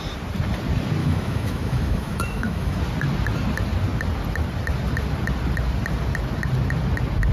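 A single sharp click, then steady ticking of about three ticks a second, over a faint low rumble.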